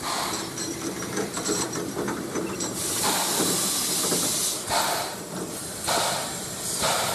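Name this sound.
steam locomotive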